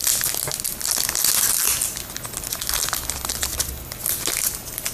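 Foil wrapper of a hockey trading-card pack being torn open and crinkled by hand, loudest in the first two seconds, then quieter crinkles.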